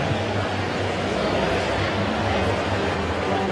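Steady background noise of a large hall, an even hiss with a faint low hum and no distinct events.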